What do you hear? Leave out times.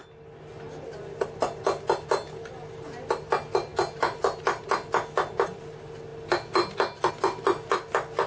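Wooden mallet tapping a cold steel chisel into stone, carving feather detail.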